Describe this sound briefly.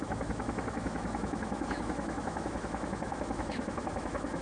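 Helicopter rotor chopping steadily, the sound of a firefighting helicopter flying water-drop runs.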